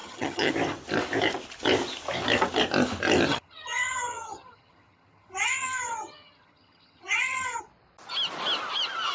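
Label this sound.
animals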